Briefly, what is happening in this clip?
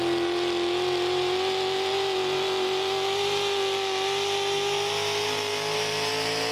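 Gas big-block V8 in a Ford pulling truck running hard under load as it drags the sled.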